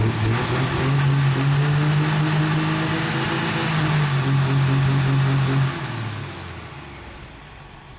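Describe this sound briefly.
Diesel super stock pulling tractor engine running.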